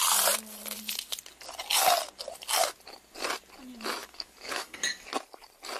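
Someone chewing with loud, crisp crunching bites, about two a second.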